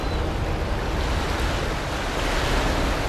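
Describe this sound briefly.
Harbour water washing, with a low steady drone from a passing cargo ship under way, its bow pushing a wave.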